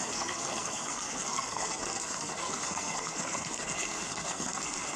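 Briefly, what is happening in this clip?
Steady gushing of water churning and foaming at the surface, unbroken throughout.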